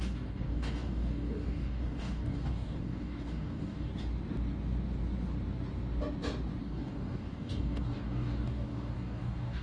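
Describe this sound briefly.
Kitchen knife tapping on a wooden cutting board as abalone are sliced.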